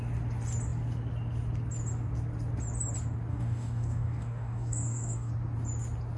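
Small birds giving short, very high chirps about once a second, over a steady low hum. There is a single sharp knock right at the start.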